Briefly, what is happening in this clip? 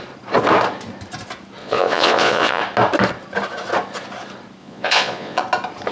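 Kitchen knife scraping and cutting along the seal of a Panini Dominion hockey card tin, with irregular clicks, scrapes and knocks as the tin is handled and opened.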